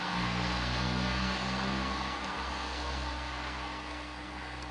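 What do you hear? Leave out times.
Outdoor ambience with a car passing.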